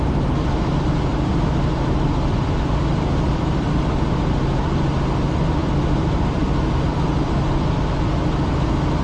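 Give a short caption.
Light helicopter in flight, heard from inside the cabin: a steady, loud drone of engine and rotor with a low hum over even noise, unchanging throughout.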